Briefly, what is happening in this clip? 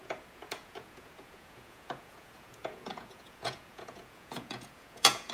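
Small aluminium top panel of a Beogram 4002 turntable being lifted at its outer edge and slid out of place by hand: scattered light clicks and taps.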